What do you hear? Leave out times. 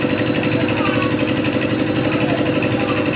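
Portable concrete mixer's engine running steadily at an even speed, with a fast regular pulse.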